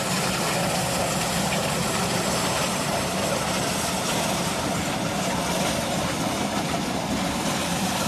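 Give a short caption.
Lima Shay geared steam locomotive working past with a loaded log train: steady, loud exhaust mixed with the running of the wheels and cars on the rails.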